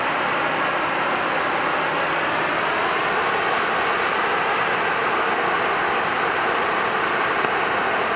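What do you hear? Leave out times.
Black Cat Titanium Fountain ground firework burning, a steady loud rushing hiss as it sprays sparks.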